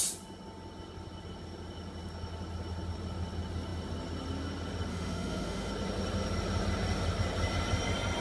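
Class 66 diesel locomotive's two-stroke V12 EMD engine running as it pulls away and passes close by, growing steadily louder. A brief loud hiss sounds about a third of half a second in.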